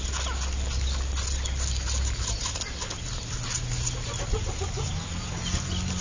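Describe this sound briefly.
Baby rabbits nibbling and gnawing an apple.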